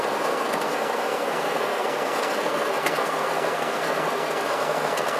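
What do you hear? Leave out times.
Locomotive running steadily, heard from inside the cab, with light clicks and rattles scattered through it.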